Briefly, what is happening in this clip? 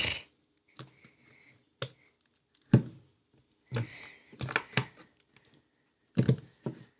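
Slime being squeezed and pressed into a small plastic tub by hand to make fart noises: irregular wet squelches and pops.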